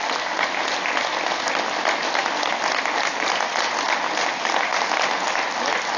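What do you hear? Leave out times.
A large audience applauding.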